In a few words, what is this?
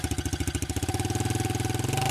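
buggy engine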